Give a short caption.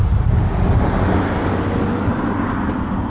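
2007 Suzuki V-Strom DL1000's 996 cc V-twin starting from cold.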